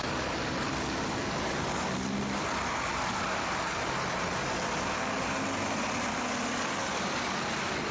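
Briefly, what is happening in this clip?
Busy street traffic: city bus diesel engines running and cars and motorcycles passing close, a continuous engine noise.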